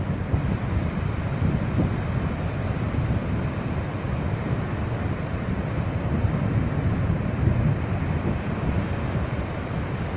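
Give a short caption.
Sea surf breaking and washing up a sandy beach, with wind buffeting the microphone in gusts.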